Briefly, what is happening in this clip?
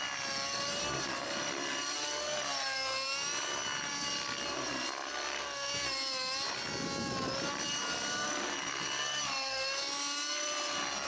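Two-stroke glow engine (Align 50 Hyper) and rotor blades of a T-Rex 600N nitro RC helicopter running at high head speed in 3D aerobatic flight. The high engine whine keeps bending up and down in pitch as the load changes through the manoeuvres.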